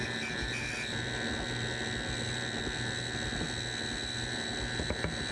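KitchenAid Ultra Power tilt-head stand mixer running steadily with its flat beater creaming cake batter. Its motor and gears give a kind of noisy, constant whine, with a few light clicks near the end.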